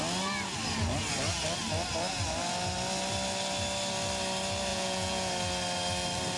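Petrol chainsaw revving up and down, then held at a steady high pitch from about two and a half seconds in as its bar cuts horizontally into an upright log.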